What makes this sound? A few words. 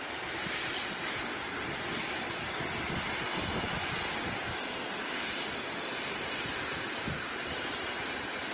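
steam locomotive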